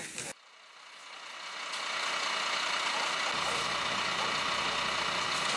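Fire truck engine idling steadily. It fades in just after an abrupt cut about half a second in, and a deeper rumble joins a few seconds later.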